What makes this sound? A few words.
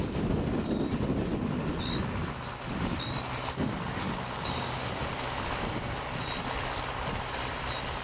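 pump engine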